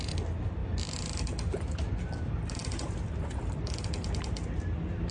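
Rapid mechanical clicking in five short bursts, each about half a second long, over a steady low rumble.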